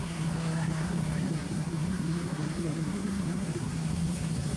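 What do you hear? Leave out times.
Steady low engine hum, like a motor vehicle idling, running unchanged throughout.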